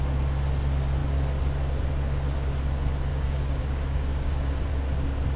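Convair 580's twin Allison 501 turboprop engines and propellers at takeoff power, a loud steady low drone heard from the cockpit during the takeoff roll.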